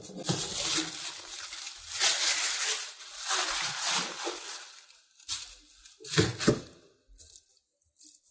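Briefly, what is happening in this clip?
Scissors cutting through tissue paper, with the thin paper rustling and crinkling as it is handled.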